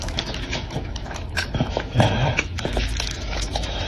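Fried chicken wing being pulled apart and bitten, its crisp breading crunching in a run of quick, irregular crackles.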